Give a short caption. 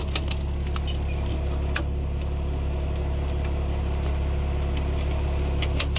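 A fire pumper's Cummins diesel engine idling steadily, with a few sharp clicks and knocks over it.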